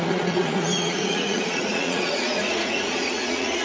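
Loud dissonant orchestral film score, with high strings screeching and sliding in pitch over a low held tone that fades out after about a second and a half.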